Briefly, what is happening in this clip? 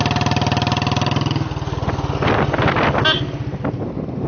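Royal Enfield Bullet Standard's single-cylinder four-stroke engine running while the bike is ridden on the road.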